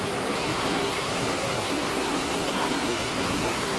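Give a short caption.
Rain runoff rushing down a stone-walled channel and tumbling over a small concrete step: a loud, steady rush of water.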